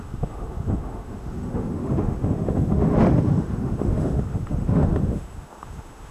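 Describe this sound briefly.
Wind buffeting the camera microphone.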